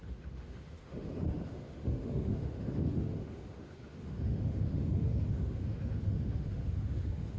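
Rolling thunder over steady rain. A low rumble builds about a second in with a sharp peak, dies down, then swells again about halfway through and runs on.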